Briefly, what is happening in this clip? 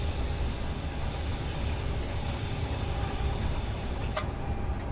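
Vossloh G 1206 diesel locomotive heard from inside its cab: a steady low engine drone with rail running noise.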